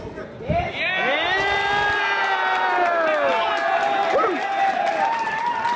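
Spectators in a hall cheering and shouting in a sudden burst about a second in, with several long, held yells overlapping. It is the crowd's reaction to a flying armbar submission.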